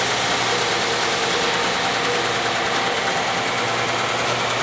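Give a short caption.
Grizzly wide-belt sander running with its conveyor feeding a maple board under a coarse 100-grit belt.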